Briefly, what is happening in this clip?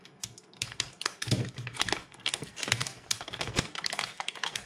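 Hands handling a lithium battery pack and its torn black plastic heat-shrink wrap.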